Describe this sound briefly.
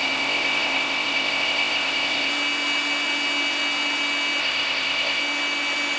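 Magnetic drill motor running at full speed in its first gear while its annular cutter bores a hole through a metal plate: a steady whine that holds one pitch.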